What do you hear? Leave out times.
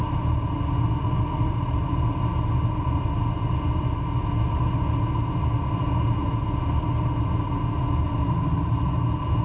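John Deere 9600 combine harvesting soybeans: engine and threshing machinery running steadily together. It is a loud, even drone with a constant whine on top.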